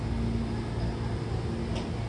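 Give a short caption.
Stopped Hankyu commuter train car humming with its door open.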